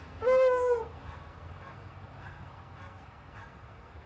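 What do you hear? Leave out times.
A dog barking.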